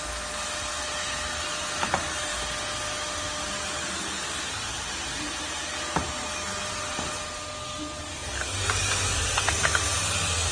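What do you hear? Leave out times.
Hair dryer blowing steadily on clear paint protection film as it is peeled off car paint, with a scattering of sharp crackles and snaps from the film.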